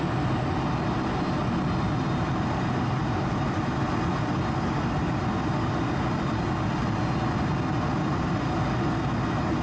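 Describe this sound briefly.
Cabin noise inside a Boeing 747-400 on final approach: a steady rush of airflow over the wing and the drone of its GE CF6-80C2 engines at approach power.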